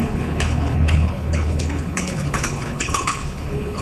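Close-up eating sounds: irregular, sharp clicks and smacks of chewing and lips, about ten in four seconds, over a low steady hum.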